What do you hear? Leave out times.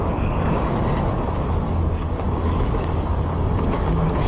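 Chairlift ride with steady noise from wind and the moving haul rope.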